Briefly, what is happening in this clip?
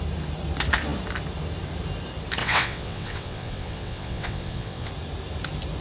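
Hands handling a plastic supplement bottle and picking at its printed seal: irregular small clicks, taps and crinkles of plastic and seal material, over a steady low hum.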